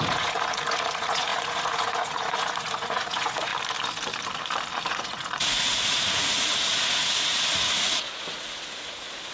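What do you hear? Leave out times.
Hot oil sizzling and crackling as fish steaks deep-fry in a pan.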